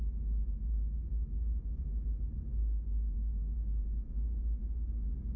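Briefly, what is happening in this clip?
Off-road vehicle's engine and tyres on a dirt trail, a steady low rumble heard from inside the cabin while it drives slowly.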